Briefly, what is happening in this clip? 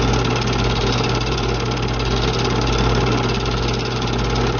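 Home-movie film projector running with a steady whirring mechanical hum.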